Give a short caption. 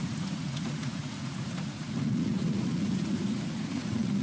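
Steady rain falling throughout.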